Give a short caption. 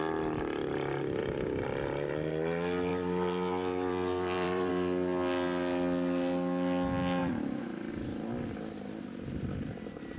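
Large radio-controlled airplane's motor and propeller.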